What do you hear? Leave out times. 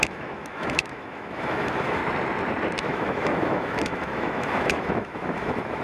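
Wind rushing over the microphone of a camera on a racing bicycle, with tyre and road noise, rising and falling with frequent sharp clicks and rattles.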